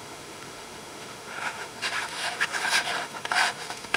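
Kayak paddle strokes splashing and dripping water, heard as irregular scratchy spatters that begin about one and a half seconds in after a short quiet spell.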